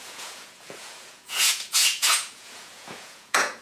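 Time-Sert seat cutter being turned by hand in a tap wrench, scraping into soft aluminium: three short grating squeaks in quick succession about one and a half seconds in, then a single sharper click about a second later.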